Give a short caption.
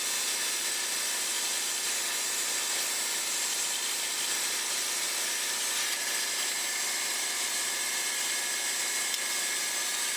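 Wood lathe running steadily while a hand-held turning chisel cuts the spinning wooden blank, a continuous scraping hiss over the lathe's hum.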